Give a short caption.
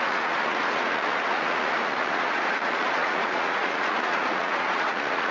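Audience applauding steadily, a dense, even clapping from many hands.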